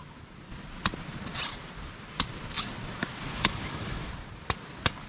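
A machete chopping into a green coconut, about eight sharp chops at irregular spacing. At the very start there is a short, loud falling whistle.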